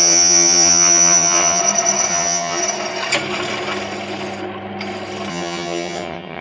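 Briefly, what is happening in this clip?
Bench drill press (EURO CRAFT DP 201, 1550 W) running with a steady motor hum while a blunt twist bit cuts into a steel piece.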